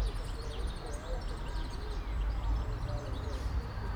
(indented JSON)
{
  "title": "all the mornings of the ... - apr 7 2013 sun",
  "date": "2013-04-07 09:17:00",
  "latitude": "46.56",
  "longitude": "15.65",
  "altitude": "285",
  "timezone": "Europe/Ljubljana"
}